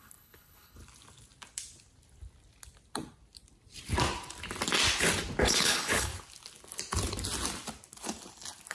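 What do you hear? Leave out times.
Large slime mixed with clay and glitter being squeezed and kneaded by hand.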